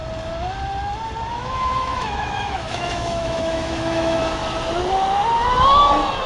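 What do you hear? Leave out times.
Pro Boat Sonic Wake V2 RC speedboat's brushless electric motor and propeller whining as the boat runs out on the water.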